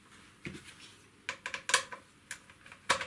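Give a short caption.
Irregular small clicks and light plastic knocks as a Torx screwdriver turns out screws from a Dyson V7 cordless vacuum's plastic cyclone housing and the part is handled.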